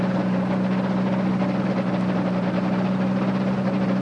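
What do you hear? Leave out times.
The Rotax 582 two-stroke twin engine of an Air Creation microlight trike, running steadily at a constant pitch, with a dense rushing noise over it.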